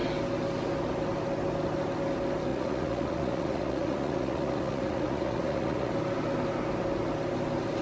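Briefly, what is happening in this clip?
A steady, unchanging hum made of several held low-to-mid tones over faint background noise.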